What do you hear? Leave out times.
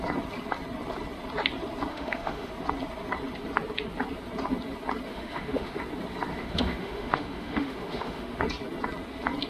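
Footsteps on a hard path.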